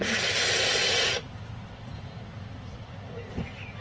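Airy hiss of a draw through a Hellvape Fat Rabbit rebuildable tank atomizer with its bottom airflow closed, lasting just over a second and cutting off sharply; drawn through the top airflow only, it is very whistly.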